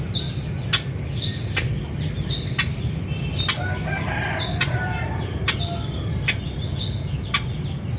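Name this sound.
rooster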